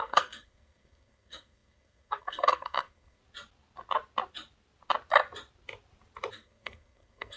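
Small parrot chattering softly to itself: a string of short, quiet chirps, clicks and mumbled sounds in irregular clusters.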